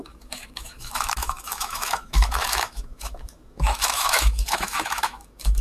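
Cardboard hockey card hobby box being opened and its foil-wrapped card packs rustling and crinkling as they are handled and stacked out of the box, in irregular bursts with a few low thumps.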